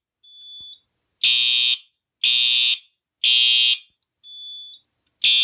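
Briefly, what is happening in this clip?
Fire alarm horn sounding the temporal-three (code 3) evacuation pattern.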